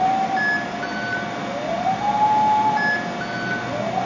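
Bio-Meridian bio-resonance testing machine sounding its measurement tone: three times, about two seconds apart, a tone glides up and then holds steady, the last held longest, each followed by two short higher beeps as a reading is taken.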